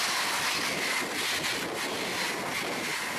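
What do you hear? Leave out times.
A fast passenger train passing through the station.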